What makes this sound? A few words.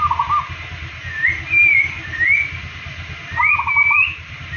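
zebra dove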